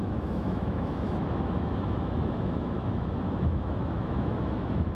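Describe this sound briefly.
Steady road noise of a car being driven, heard from inside the cabin.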